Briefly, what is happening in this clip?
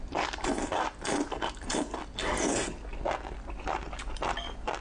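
Close-miked slurping and chewing of enoki mushrooms in spicy broth: a quick run of wet smacks and crunchy bites.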